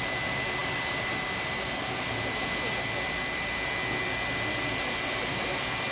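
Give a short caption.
Boeing 757-200's twin turbofan engines running with a steady whine over a broad rush of noise.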